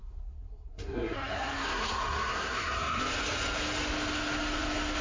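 Electric motor-driven irrigation water pump starting up: the sound comes in suddenly about a second in with a rising whine as the motor spins up, then runs steadily with a loud rushing noise and a steady hum.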